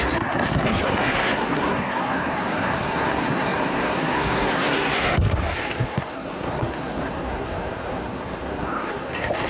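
Ocean surf breaking and washing around a microphone held at water level, with wind buffeting. A loud crash of a wave comes just before halfway, after which the sound settles to a softer, steady wash.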